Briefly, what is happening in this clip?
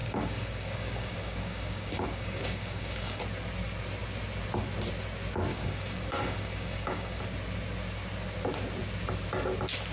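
Garlic cloves being peeled by hand and with a knife: dry papery skins crackling and rustling, with scattered small clicks and taps of the knife and cloves on a marble cutting board over a steady low hiss.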